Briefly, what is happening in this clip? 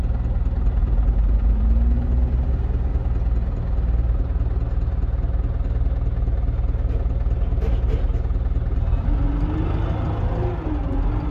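Same Argon 80 tractor's diesel engine running steadily, with a deep low drone.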